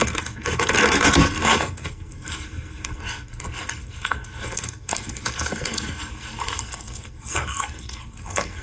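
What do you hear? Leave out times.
Close-up eating sounds.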